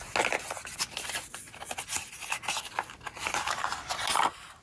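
Paper and cardboard packaging being handled, rustling and crinkling with scattered small clicks and taps; the loudest crackle comes about four seconds in.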